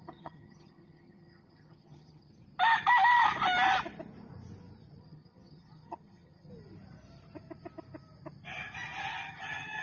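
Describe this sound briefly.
Gamefowl rooster crowing.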